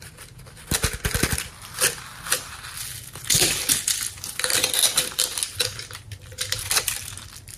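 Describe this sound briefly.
Polystyrene foam beads spilling onto fluffy slime in a glass dish.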